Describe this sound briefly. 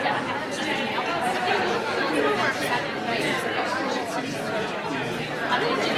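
Many people chatting at once in a large hall, a steady murmur of overlapping conversations with no single voice standing out.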